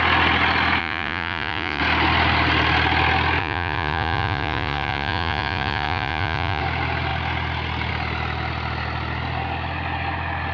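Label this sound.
tractor engine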